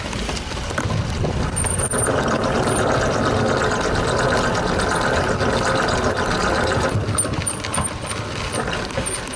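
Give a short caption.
Wind rushing over a handlebar-mounted action camera while a Trek 920 gravel bike rolls over a dirt and gravel trail, its tyres crunching, with small knocks from the rough surface.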